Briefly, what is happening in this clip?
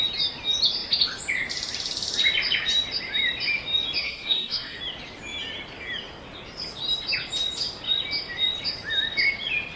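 A chorus of small birds chirping and singing, with many short overlapping calls and one bird repeating a quick high note in long runs.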